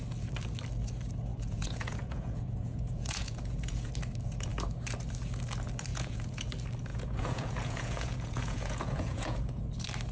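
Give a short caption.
Blocks of dyed gym chalk being crushed and crumbled by bare hands: a continuous soft, crunchy crackling of powdery chalk breaking up, with a few sharper snaps as pieces give way. A steady low hum runs underneath.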